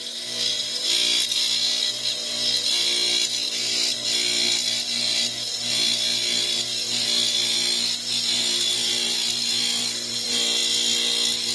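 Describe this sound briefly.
A flywheel grinding machine resurfacing a car flywheel: the cup grinding wheel spins wet against the turning flywheel face, making a steady grinding hiss over the machine's motor hum.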